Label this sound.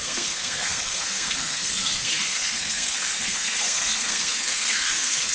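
falling water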